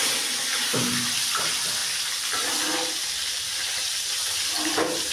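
Rohu fish heads sizzling steadily in hot oil in a wok, turned over with a metal slotted spatula.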